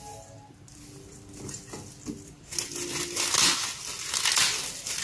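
Thin plastic food bag crinkling as it is squeezed and worked open by hand. The crinkling starts about two and a half seconds in, with two sharp crackles about a second apart.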